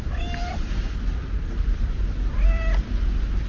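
A cat meowing twice, two short calls about two seconds apart, over a steady low rumble.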